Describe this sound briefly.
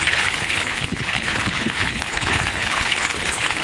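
A bicycle rolling over a gravel track: steady tyre crunch and rattle with many small clicks and knocks, over a low uneven rumble.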